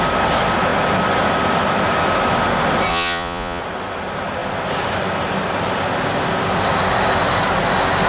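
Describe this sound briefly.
Diesel engines of a heavy hydraulic excavator and a rigid dump truck running steadily under load, with a thin steady whine over the engine noise for much of the time.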